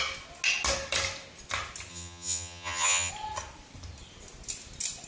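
Long steel ladle scraping and clinking against a metal cooking pot while stirring thick goat-leg curry: a string of sharp knocks, some with a short ring. The loudest comes about three seconds in.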